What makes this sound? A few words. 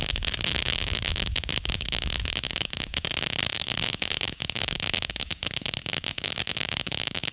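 firework fountain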